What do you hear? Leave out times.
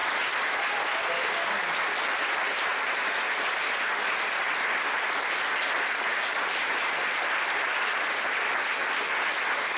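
Audience applauding steadily and loudly.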